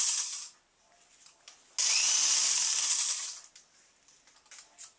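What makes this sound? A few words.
power drill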